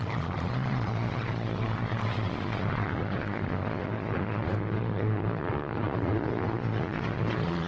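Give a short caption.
World War II piston-engined propeller fighters flying low passes overhead; the engine drone falls in pitch each time an aircraft goes by, several times over.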